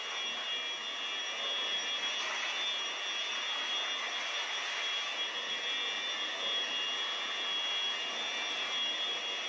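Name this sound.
air blower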